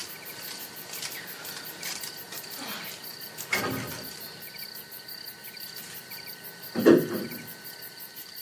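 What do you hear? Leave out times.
Crickets chirping steadily as a quiet night background, with a few soft thumps and knocks.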